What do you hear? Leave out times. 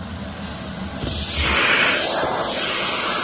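Vacuum cleaner running with its floor nozzle drawn through a doll head's long hair.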